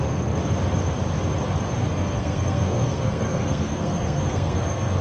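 Steady low running noise of a steam boiler's burner firing as steam pressure builds toward the Vaporstat's cut-out point, mixed with an air conditioner running in the background.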